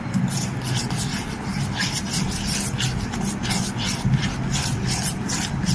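A hand rubbing and pressing a crumbly wheat flour, ghee and sugar mixture against the sides of a metal bowl, a rasping stroke repeating about two or three times a second.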